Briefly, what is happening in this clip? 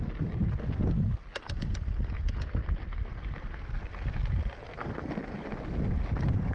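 Mountain bike ridden over a rocky trail of loose stone: tyres crunching on gravel and the bike rattling, with many sharp knocks from the frame and components over the rough ground.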